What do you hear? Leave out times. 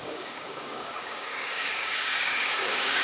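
SNCF BB 27000-class electric locomotive approaching with a freight train, its running noise on the rails growing steadily louder.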